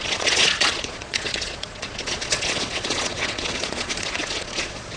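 Clear plastic wrapping crinkling and crackling as it is pulled off a small item by hand: a quick run of crackles, loudest in the first second, then lighter rustling.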